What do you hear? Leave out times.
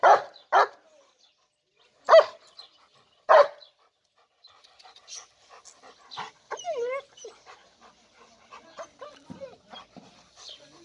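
German Shepherd barking.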